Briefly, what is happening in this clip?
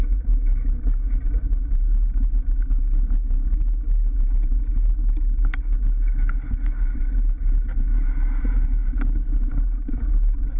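Wind rumbling on the microphone of a camera carried along on a mountain bike ride down a dirt forest trail, with tyre noise and the rattle of the bike over the bumpy ground.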